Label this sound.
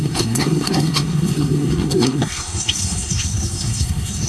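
knife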